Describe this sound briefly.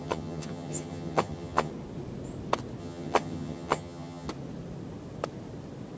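Dark-eyed junco pecking seed in a metal pan feeder.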